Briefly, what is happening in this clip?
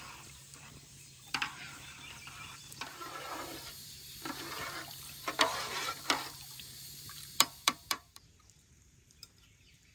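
A spoon stirring and knocking in an aluminium cooking pot over a wood fire.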